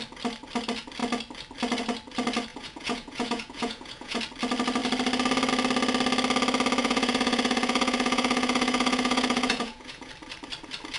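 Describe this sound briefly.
Oil-starved Bulkon hermetic refrigerant compressor running with its discharge blocked, knocking rapidly.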